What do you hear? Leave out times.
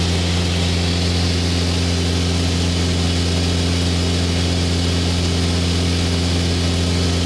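Cockpit drone of a Mooney 201's four-cylinder engine and propeller at cruise power, 2600 RPM, heard inside the cabin: a loud, steady, unchanging hum.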